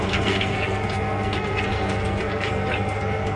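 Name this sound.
pump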